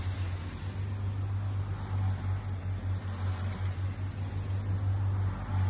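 Iarnród Éireann green diesel multiple-unit passing close along a platform at speed: a continuous rush of wheel and air noise with a steady low hum.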